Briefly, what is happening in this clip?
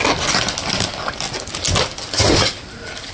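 Plastic sleeves and packaging crinkling and rustling as they are handled, in irregular small crackles.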